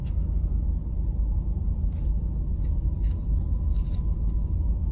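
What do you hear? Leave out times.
Car cabin noise while rolling slowly: a steady low rumble of engine and tyres, with a few faint clicks.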